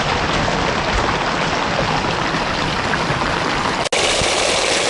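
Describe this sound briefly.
Heavy, steady rain, made up of several stretches spliced together.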